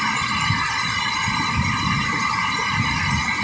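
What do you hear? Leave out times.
Heavy tropical downpour: rain pouring down in a steady, dense hiss with no letup.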